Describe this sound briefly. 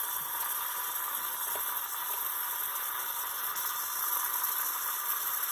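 Bosch Tassimo Vivy 2 pod coffee machine brewing from a T-disc: its pump runs with a rattle while hot coffee streams into a mug.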